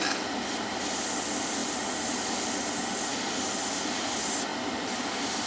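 Gravity-feed airbrush spraying Mr Color lacquer paint in fine lines: a steady hiss of air through the nozzle. The painter judges the paint still needs a little more thinning.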